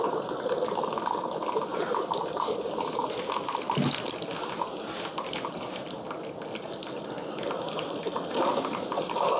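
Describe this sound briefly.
Keurig K-Supreme Plus coffee maker brewing a K-Cup pod: a steady stream of hot coffee splashing and filling into a glass mug.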